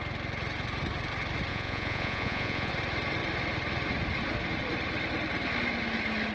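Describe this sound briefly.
Ford Model T's four-cylinder flathead engine running loud and close.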